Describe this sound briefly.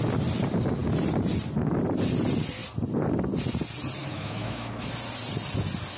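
Paint spray gun hissing steadily as paint is sprayed onto steel bridge girders.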